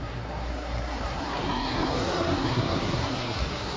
Sound effects > Vehicles
Sound of a bus passing by in Hervanta, Tampere. Recorded with a Samsung phone.